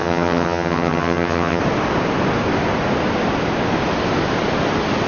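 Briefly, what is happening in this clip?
Atlantic surf breaking and washing up the beach: a continuous rushing wash of waves.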